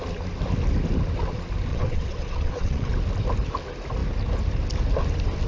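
Wind buffeting the microphone in a heavy, uneven low rumble over water rushing and splashing past a kayak driven by an electric trolling motor, with a faint steady hum underneath.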